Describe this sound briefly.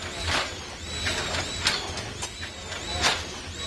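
Large two-cylinder natural gas stationary engine running.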